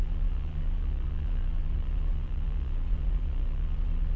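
Steady low electrical hum with a faint hiss, holding unchanged.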